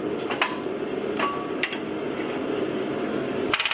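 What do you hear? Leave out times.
Hydraulic shop press being hand-pumped down to cup a red-hot steel disc into a rounded die. Under it runs steady workshop noise.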